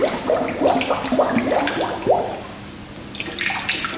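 Plastic sample bottle filling under hot tub water, faintly gurgling as air escapes in a quick run of short rising bubble blips that die away about two and a half seconds in.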